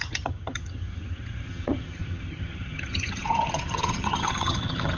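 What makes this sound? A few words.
beer pouring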